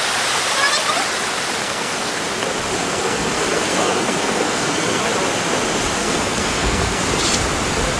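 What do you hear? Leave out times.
Steady rushing of a waterfall pouring down rock slabs, an even white-noise wash with no change in level.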